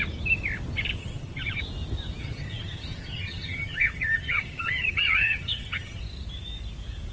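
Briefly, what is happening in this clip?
Songbirds singing in short, quick phrases with brief pauses, more than one bird at times, over a low steady rumble.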